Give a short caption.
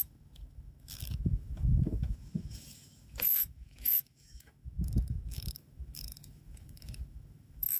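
Tridentech Killer 20 spinning reel being worked on a squid-jig retrieve: about half a dozen sharp metallic clicks at uneven intervals, with low rumbling between them.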